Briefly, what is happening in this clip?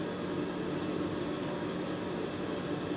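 Steady mechanical hum with an even hiss, like a fan running.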